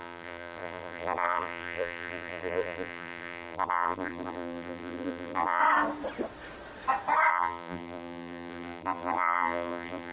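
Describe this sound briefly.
A chicken calling over and over.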